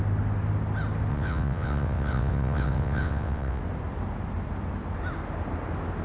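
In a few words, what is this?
crow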